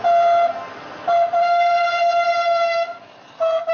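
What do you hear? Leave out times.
A Scania show truck's air horn sounds one loud, bright note in a string of long and short blasts.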